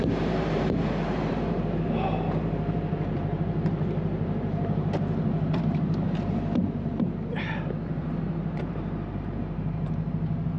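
Semi-truck diesel engine idling steadily close by, with a few sharp clicks and two louder knocks about six and a half seconds in.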